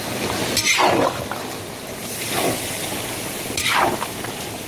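Chopped tomatoes and vegetables being stirred in hot oil in a large pot: three wet, sweeping strokes over a steady sizzle.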